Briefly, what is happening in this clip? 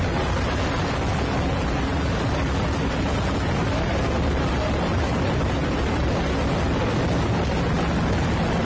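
Steady, loud rushing noise with a low hum beneath it, unbroken and unchanging throughout, like wind buffeting the microphone.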